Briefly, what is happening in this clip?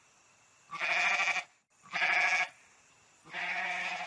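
A goat bleating again and again.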